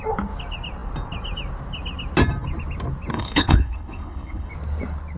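Ratchet wrench and 3/4-inch socket clicking on the rusty steering-wheel nut of a boat helm: one sharp metallic click, then a quick cluster of clicks about a second later.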